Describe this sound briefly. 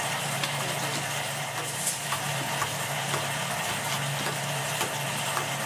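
Concrete pan mixer running, its paddles churning a gritty concrete mix. A steady grinding noise sits over a low motor hum, with scattered clicks and knocks from the aggregate.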